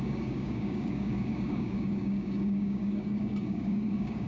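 Boeing 757-200 airliner taxiing, heard inside the passenger cabin: a steady engine hum over a low rumble.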